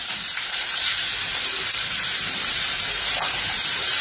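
Mortadella frying in a pan on a gas stove: a steady, fairly quiet sizzle with a few faint clicks.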